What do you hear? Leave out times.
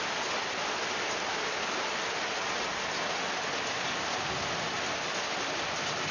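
Heavy rain pouring steadily during a thunderstorm.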